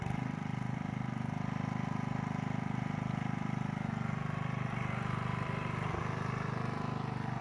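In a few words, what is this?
small engine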